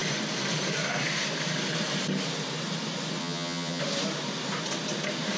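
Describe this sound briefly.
Hand-held edge banding trimmer scraping along the edge of a plywood sheet in short strokes, shaving off the overhang of iron-on edge banding.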